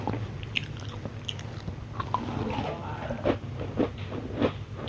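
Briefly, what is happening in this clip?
Close-miked crunching and chewing of crisp Chinese New Year cookies: irregular crackly bites and chews.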